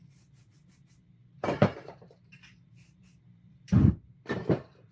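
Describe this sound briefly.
Hands rubbing and dabbing spray paint on a canvas.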